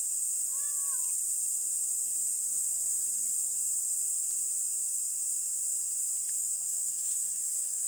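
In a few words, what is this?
cat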